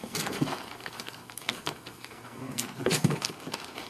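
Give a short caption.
Samoyed puppies play-fighting: scuffling and padding about on blankets and bumping a plastic toy slide, with a few brief puppy growls mixed in.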